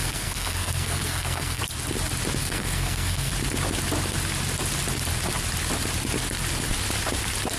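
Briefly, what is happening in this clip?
Small waterfall: a steady hiss of falling water with many separate small splashes ticking through it, and a low rumble underneath.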